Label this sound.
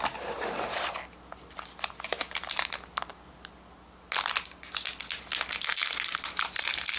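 snack wrapper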